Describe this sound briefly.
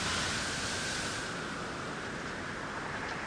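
Stormy lake sound: a steady rush of wind and water.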